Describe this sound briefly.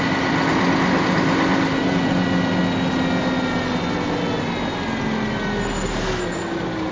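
Nissan Diesel Space Runner city bus's diesel engine pulling away from a stop.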